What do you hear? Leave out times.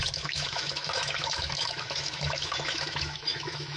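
Water splashing and sloshing as a bucketful of small catfish wriggle and thrash in shallow water in a plastic tub.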